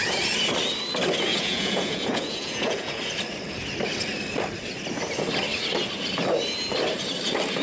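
Electric R/C monster trucks racing on a dirt track: motor and gear whine rising in pitch about a second in as they accelerate, then holding high. Repeated sharp knocks as the trucks hit the ramps and land.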